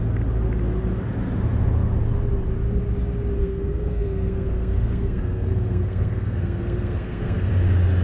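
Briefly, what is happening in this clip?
Electric hub motor of a Bird rental scooter whining at a steady cruising speed.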